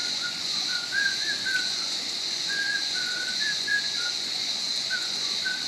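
Steady high-pitched insect drone with short, whistled bird notes scattered through it.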